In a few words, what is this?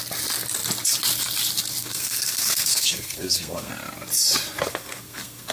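plastic wrap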